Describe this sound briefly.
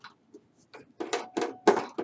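Hands handling small parts and thread at a sewing machine: irregular light clicks and knocks, in small clusters.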